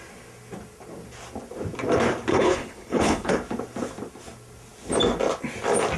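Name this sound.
door and movement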